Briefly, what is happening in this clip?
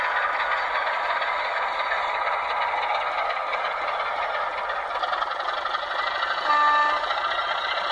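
Model Class 25 diesel locomotive's Digitrains sound chip playing its diesel engine sound through the model's small speaker, thin and without bass.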